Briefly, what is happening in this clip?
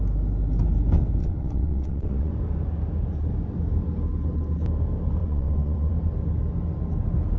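Inside a moving Toyota car: a steady low rumble of engine and tyre road noise, with a few light clicks.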